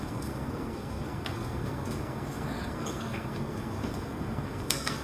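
A person quietly chewing food, with a few faint mouth and handling clicks and a slightly stronger pair of clicks near the end, over a steady low room hum.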